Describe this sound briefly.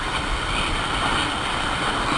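Steady rush of wind over a skier's camera microphone mixed with skis sliding on packed snow.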